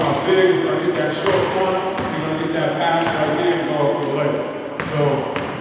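A basketball bouncing several separate times on a gym's hardwood floor, as sharp single thuds, under a man talking.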